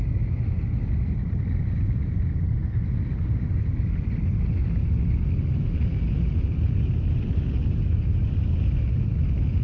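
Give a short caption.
Car driving at steady speed: a continuous low rumble of road and engine noise.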